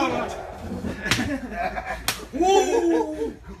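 Two sharp open-hand slaps on a person, about a second apart, amid men's excited shouting and laughter.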